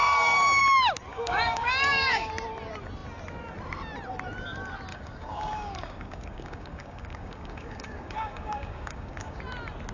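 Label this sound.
shouting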